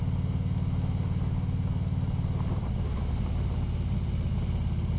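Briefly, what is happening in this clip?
Harley-Davidson FLHTK Ultra Limited's V-twin engine under way.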